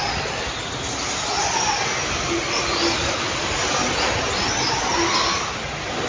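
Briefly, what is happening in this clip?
Electric 1/8-scale RC truggies racing on a dirt track: the motors whine briefly up and down in pitch as they accelerate and brake, over a steady background of tyre and track noise.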